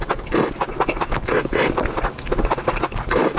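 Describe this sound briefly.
Close-miked eating sounds: wet chewing, lip-smacking and slurping of saucy spicy mushrooms and noodles, a rapid unbroken run of small clicks and smacks.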